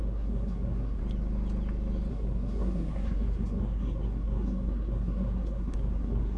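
Steady low machine hum running unchanged, with a few faint clicks from small parts being handled.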